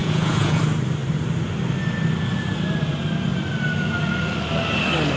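Road traffic of motorbikes and scooters, their small engines running as they pass close by. A faint whine falls slowly in pitch through the middle.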